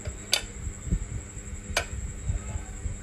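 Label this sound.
utensils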